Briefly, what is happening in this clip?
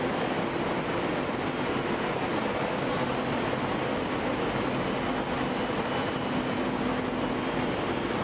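PVC coil mat production line running: a steady, even machinery noise with a few constant tones, one around mid-pitch and others high up, unchanging throughout.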